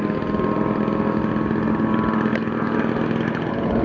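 Engines of radio-controlled scale Junkers Ju 87 Stuka models flying overhead: a steady propeller drone that swells slightly near the end.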